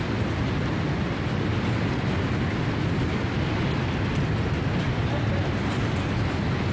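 Steady, dense roar of a hailstorm heard from inside a large glass-walled hall, with ice and rain pounding on the roof and glass.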